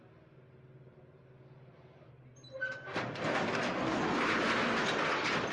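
A Polaris RZR side-by-side's engine idling, then about three seconds in a sudden loud, rough rush of engine noise as it is throttled hard off the boxcar ramps.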